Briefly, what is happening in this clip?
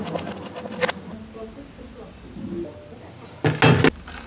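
A few faint clicks and knocks of tools being handled.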